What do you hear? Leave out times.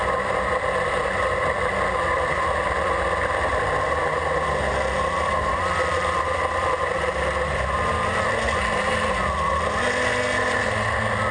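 Quadcopter's electric motors and propellers heard close up from a camera mounted on its frame: a loud, steady buzz whose pitch wavers up and down as the throttle changes in flight.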